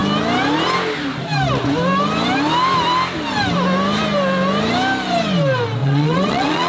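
Supercharged V8 of a Dodge Charger SRT revving hard up and down, about once a second, while it holds a smoking burnout with the rear tyres spinning. A whine rises and falls with the revs.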